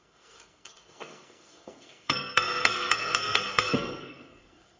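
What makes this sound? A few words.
hammer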